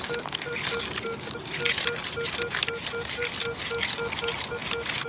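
Minelab Manticore metal detector giving a repeated beeping target tone, about four short mid-pitched beeps a second, as the coil passes back and forth over a buried target that reads around 14–15 on its display. Scratchy crackling from the coil brushing through dry grass runs under the beeps.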